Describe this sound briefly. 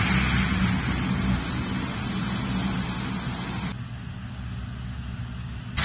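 C-130 Hercules four-engine turboprop transport on the runway, its engines and propellers making a loud, steady drone with a low hum underneath.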